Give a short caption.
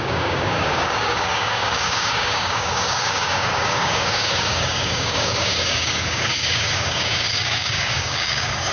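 Bombardier Dash 8 Q400's two turboprop engines running at high power on the runway.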